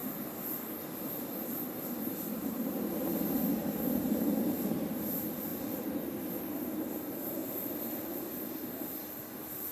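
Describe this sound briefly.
Sukhoi Su-30MKM's twin AL-31FP turbofan engines roaring as the jet manoeuvres overhead.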